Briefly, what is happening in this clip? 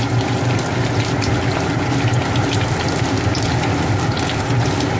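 Chicken wings frying in hot oil in a pan: a steady sizzle with dense, fine crackling pops.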